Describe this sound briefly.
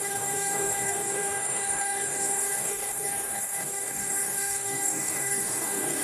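Stone CNC router spindle running at a steady high whine while its bit engraves a wet stone slab, over a rushing cutting noise.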